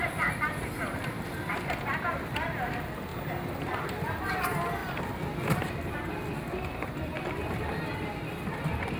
Emei St., Wanhua Dist., Taipei City - SoundWalk
Taipei City, Taiwan, 31 October 2012